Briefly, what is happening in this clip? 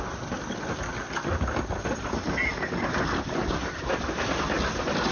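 Toboggan sleds rattling and rumbling as they slide fast down a trough-style toboggan run.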